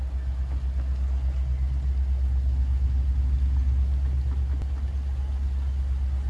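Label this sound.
crossing bell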